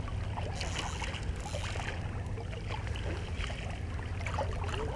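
Steady low rush of fast-moving tidal current, heard muffled, with scattered small clicks and gurgles.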